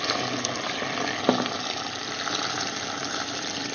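Boiling water poured from a saucepan into a hot pan of browned chicken and green olives, with a faint steady pour and sizzle. A light knock comes about one and a half seconds in.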